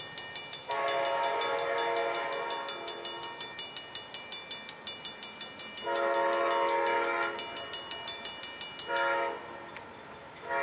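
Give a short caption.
Amtrak GE P42DC locomotive horn blowing a series of long and short blasts.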